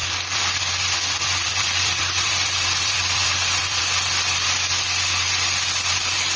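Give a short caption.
Chicken pieces sizzling steadily in their own rendered fat in a nonstick wok, over a constant low hum.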